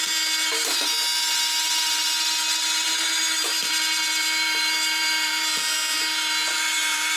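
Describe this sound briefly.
Electric heat gun running steadily, its fan motor giving a high whine over a blowing hiss as it heats heat-shrink tubing.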